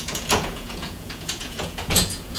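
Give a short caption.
Hand screwdriver driving the mounting screws of an interior doorknob set: scattered clicks and knocks of the tool and metal knob hardware.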